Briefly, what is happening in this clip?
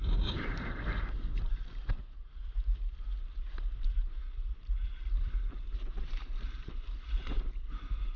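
Wind rumbling on the microphone just above open sea, with water sloshing and splashing and a scattered knock now and then.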